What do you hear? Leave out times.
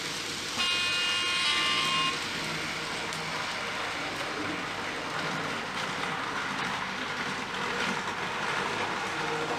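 Sound decoder in an N gauge model Class 321 electric multiple unit sounding its horn through a small onboard speaker.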